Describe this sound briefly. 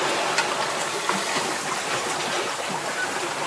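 Sea water rushing along the hull of a Hurley 22 sailing yacht under way, a steady hiss with light ticks now and then.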